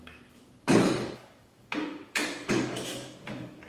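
Metal knocks and clunks as an upside-down go-kart engine is set into the steel frame's mounting brackets and the top mounting bolt is pushed and pounded through. There is one heavy knock about a second in, then a run of quicker knocks in the second half.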